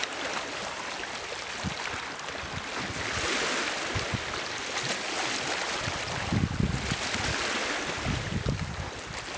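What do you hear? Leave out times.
Sea water washing in the shallows of a rocky shore, rising and falling in swells, with wind buffeting the microphone in gusts.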